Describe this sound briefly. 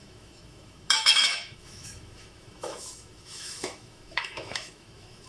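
Clinks and scrapes against a stainless steel grinder jar as grated coconut is tipped in on top of rice.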